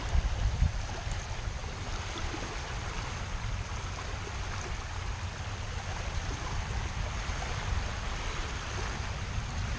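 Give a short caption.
Small waves lapping and breaking on a sandy shore, with wind buffeting the microphone.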